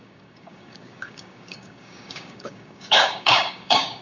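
A person coughing: three short, harsh coughs near the end, after a few faint mouth clicks. The coughing comes from having just swallowed dry, bitter loose tea leaves.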